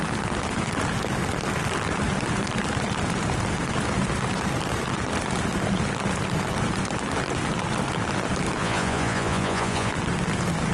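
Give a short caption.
Steady rain falling on surfaces: an even hiss dense with fine drop ticks.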